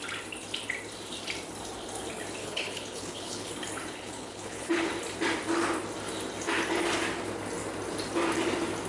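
Water poured from a plastic bottle into a Thermomix TM6's stainless steel mixing bowl. It runs as a steady trickle at first, then comes in uneven gushes from about four and a half seconds in.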